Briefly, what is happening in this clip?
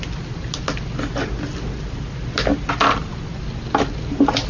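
White butter cloud slime being stretched and pressed by hand, giving a sizzly crackling.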